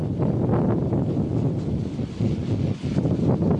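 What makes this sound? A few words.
steam whistle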